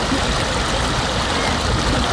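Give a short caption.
Steady rush of flowing water from a mountain stream, even and unbroken.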